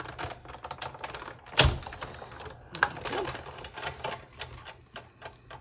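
Hand-cranked die-cutting machine rolling a die and cutting plates through its rollers: a dense run of short clicks, with one loud knock a little over one and a half seconds in and a smaller one about a second later.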